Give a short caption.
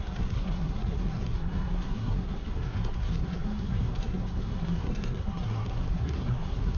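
Car cabin noise while driving on a rain-soaked road: a steady low rumble of engine and tyres, with a hiss from the wet road surface.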